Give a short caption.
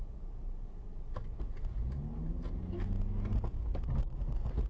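Car engine and road noise heard inside a moving car's cabin, a loud low rumble.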